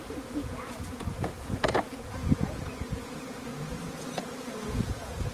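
Steady buzzing hum of a package of honeybees in its screened shipping box. Light knocks and one short, louder scrape about one and a half seconds in come from a hive tool working the package lid to get at the queen cage.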